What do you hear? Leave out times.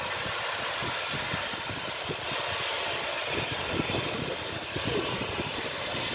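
Britannia-class steam locomotive 70000 Britannia pulling away, heard out of sight as a steady roar without distinct exhaust beats, with wind gusting on the microphone.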